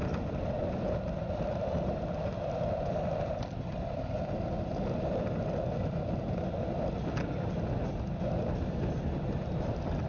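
Steady wind rumble on the microphone with road noise from riding along a paved path.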